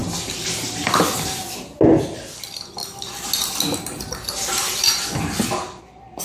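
Spoon clinking, tapping and scraping against a cup as the slime mixture is stirred, with a sharp knock about one and a half seconds in.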